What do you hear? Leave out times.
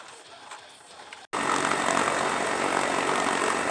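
Belts of linked machine-gun ammunition and metal ammo cans clinking and rattling as they are handled, a scatter of short metallic clicks.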